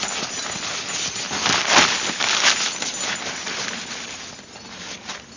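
Tent fabric rustling and crumpling as it is pulled and adjusted by hand, with irregular crackles. A sharp snap a little over one and a half seconds in is the loudest sound. The handling grows quieter in the last couple of seconds.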